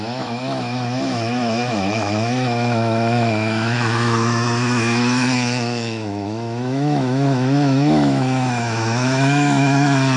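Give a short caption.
Small go-kart engine running hard, its pitch rising and falling again and again as it revs up and eases off through the turns.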